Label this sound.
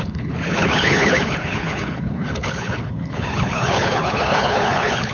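RC car motor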